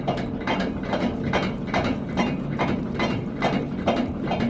King Harry Ferry travelling across the river Fal
OKTAVA M/S + Cheap D.I.Y Contact Mic